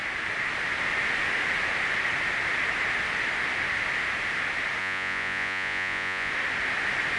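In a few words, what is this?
noise recording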